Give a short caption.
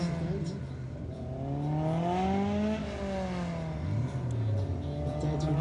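Open-cockpit racing car's engine revving hard on a slalom run.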